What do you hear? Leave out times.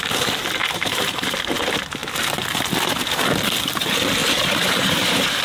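Aluminium foil crinkling and crumpling as it is peeled open from a rack of grilled ribs, in dense crackly handling noise.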